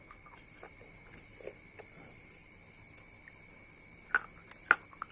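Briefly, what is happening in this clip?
A steady, high-pitched insect trill runs throughout. Over it come scattered sharp clicks and taps of small hard pieces of broken slate pencil and clay being handled on a wooden table.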